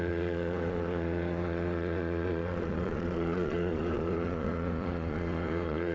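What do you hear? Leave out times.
Small motorcycle engine running under way.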